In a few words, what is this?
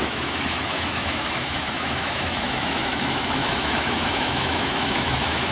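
waterfall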